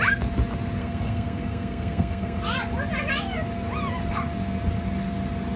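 Children's short high-pitched squeals and voices, a few seconds apart, over the steady hum of the bounce house's air blower.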